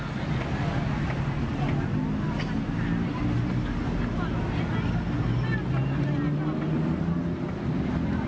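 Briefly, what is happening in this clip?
Busy street-market ambience: many people talking over a steady low rumble.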